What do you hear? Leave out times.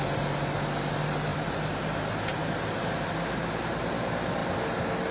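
Steady outdoor noise hiss.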